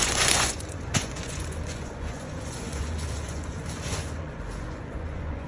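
Clear plastic packaging crinkling as a folded suit is pulled out of its bag, stopping abruptly about half a second in. A single light tap follows, then only a faint low hum.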